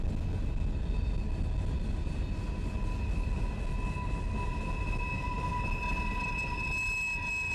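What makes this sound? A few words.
train wheels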